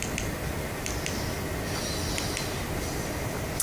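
Small sharp clicks in three close pairs, about a second apart, from a handheld presentation remote being pressed to change slides, over steady room noise.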